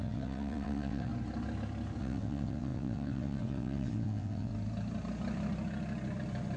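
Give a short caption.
Chevrolet Corvette C6's V8 idling with a deep, steady note just after starting up.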